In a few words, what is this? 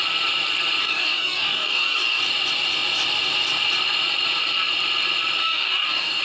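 belt grinder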